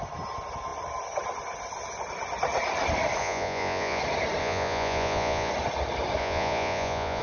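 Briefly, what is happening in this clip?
Alstom ED250 Pendolino electric multiple-unit train passing through a station without stopping.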